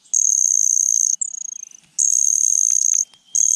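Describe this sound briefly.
A cricket trilling in regular bouts.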